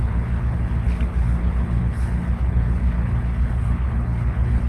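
A steady low hum with a rumbling undertone, continuing unchanged throughout.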